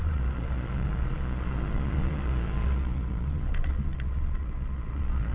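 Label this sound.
diesel truck engine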